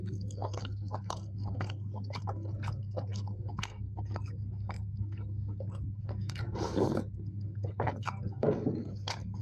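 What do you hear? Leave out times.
Close-up chewing of boiled mutton eaten by hand: a steady run of wet smacks and clicks of the mouth.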